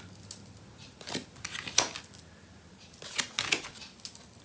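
Tarot cards being handled and laid down: a few faint, scattered clicks and short rustles of card stock.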